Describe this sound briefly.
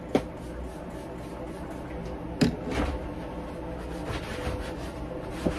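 Steady hum of a Boeing 737 cabin's air system, with a few sharp knocks and rubbing as a seat back is sprayed and wiped down.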